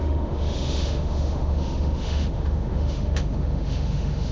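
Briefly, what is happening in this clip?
Scania coach's engine idling, heard from inside the cabin as a steady low rumble.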